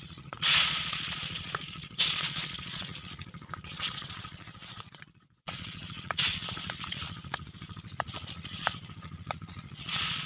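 Urea fertilizer granules thrown by hand, pattering onto soil and leaves in several hissing showers a second or two apart, over a steady low hum.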